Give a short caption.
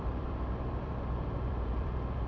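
Ultralight aircraft's engine and propeller droning steadily in flight, heard from inside the cockpit with a steady hiss of noise over the low rumble.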